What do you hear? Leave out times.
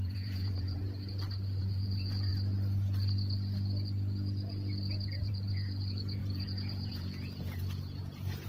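Insects trilling in a steady, high-pitched, pulsing chorus.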